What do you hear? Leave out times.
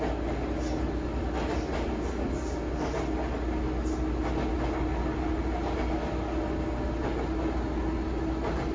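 Sotetsu 9000 series electric commuter train running, heard from inside a passenger car.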